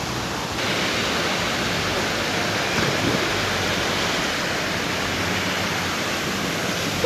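Steady rushing of river water with splashing as a person jumps in and swims, the noise a little louder from about half a second in. A short shout near the end.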